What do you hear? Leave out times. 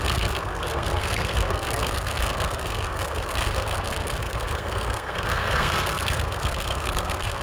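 Wind buffeting the handlebar-mounted microphone while riding, with a steady low rumble from the tyres on a ribbed concrete road.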